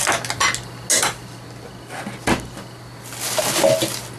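Vinyl toy figure being handled and turned in the fingers: a few short, sharp clicks and knocks, then a soft rustle near the end.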